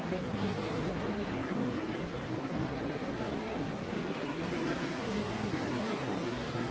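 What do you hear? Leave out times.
Ocean surf: waves breaking and washing up a sandy beach as a steady rush of water that rises and falls gently in loudness.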